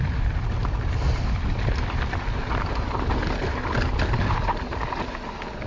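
Mountain bike rolling fast down a dirt and rock trail: wind rumbling heavily on the microphone, with tyres on loose dirt and a steady run of small clicks and rattles from the bike over rough ground.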